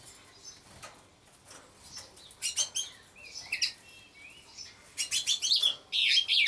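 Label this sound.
bird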